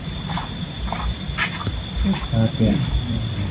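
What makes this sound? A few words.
insects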